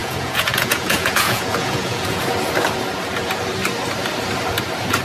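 Irregular small clicks and taps of hand work on parts, with a quick cluster about half a second in, over a steady low hum.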